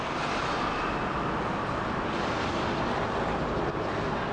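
Steady road-traffic ambience: an even rush and low rumble of passing vehicles.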